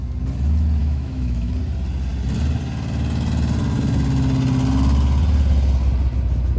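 Air-cooled flat-four engine of a split-window Volkswagen bus running, its revs rising and falling a few times.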